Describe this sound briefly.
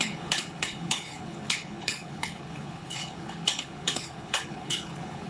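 Metal spoon stirring mixed vegetables in a stainless steel pot.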